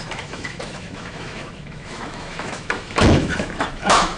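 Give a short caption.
Thuds and slaps of a staged hallway scuffle, a handful of separate hits.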